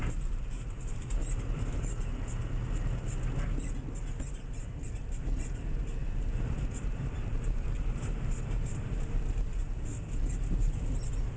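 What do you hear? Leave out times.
In-cab sound of a 2000 Ford F-650 flatbed tow truck cruising at highway speed: its Cummins ISB 5.9-litre inline-six diesel running steadily under road and tyre noise. Frequent light ticks and rattles sound throughout.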